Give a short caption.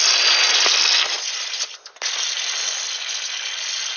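Homemade CNC plasma cutter's torch cutting metal plate: a steady hiss from the arc and air jet.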